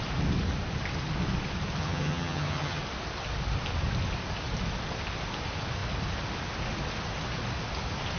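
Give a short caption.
Steady thunderstorm rain falling on a paved courtyard, with low rolls of thunder.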